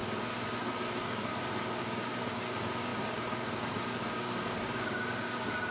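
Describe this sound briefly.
Metal lathe running steadily while a parting tool cuts into a thin, unsupported piece of metal.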